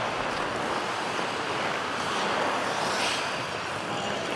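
Steady hiss of many ice skate blades gliding and carving on rink ice, with a sharper scrape about three seconds in.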